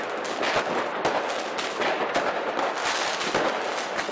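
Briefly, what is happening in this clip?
Fireworks and firecrackers going off in a dense, continuous crackle of many overlapping bangs, with no pause.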